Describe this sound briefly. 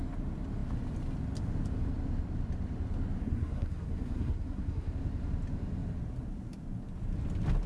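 Engine and road noise inside the cab of a 1994 Dodge Ram 1500 pickup on the move.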